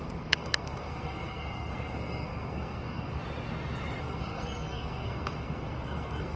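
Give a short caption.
Distant low, steady rumble of a Colas Rail Class 70 diesel locomotive, a GE PowerHaul V16, hauling empty cement wagons across a viaduct.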